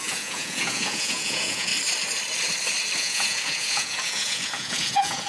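BR Standard Class 2 2-6-0 steam locomotive 78018 moving slowly with its cylinder drain cocks open, giving a steady loud hiss of steam. A brief sharp note sounds about four and a half seconds in.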